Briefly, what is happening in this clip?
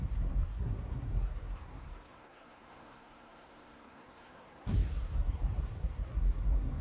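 Steady heavy rain with thunder.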